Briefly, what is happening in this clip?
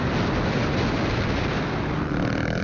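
KTM 250 EXC TPI two-stroke dirt bike engine revving hard, its pitch climbing and dropping again and again as the rider accelerates and backs off. Heavy wind rush on the helmet-mounted microphone runs under it throughout.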